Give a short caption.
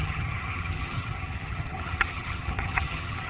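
Wind rushing over an action camera's microphone on a paraglider in flight: a steady low buffeting rumble that swells and eases in gusts.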